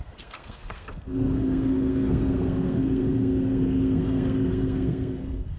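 A small fish splashes into the water just after the start; then a motor hums steadily at one pitch for about four seconds, cutting in suddenly and fading out near the end.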